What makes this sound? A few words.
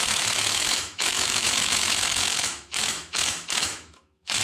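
impact wrench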